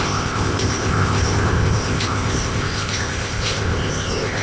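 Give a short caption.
Outdoor ambience of a tree being climbed: leaves and branches rustling with a couple of sharp twig snaps, over a steady high insect drone.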